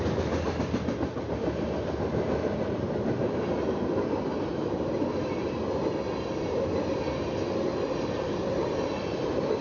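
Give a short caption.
Freight train's covered hoppers and tank cars rolling past close by, wheels clattering steadily over the rail joints.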